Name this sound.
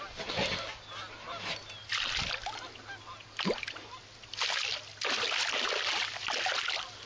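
fish splashing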